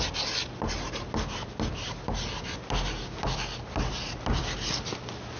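Chalk writing a word on a blackboard: about ten sharp taps, each with a short scrape, roughly two a second, stopping about four and a half seconds in.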